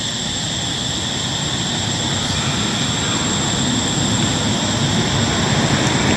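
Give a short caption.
Steady, high-pitched drone of an insect chorus.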